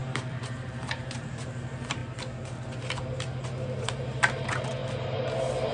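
Tarot cards being handled and shuffled: a string of light, irregular clicks and snaps, the sharpest about four seconds in, over a steady low hum.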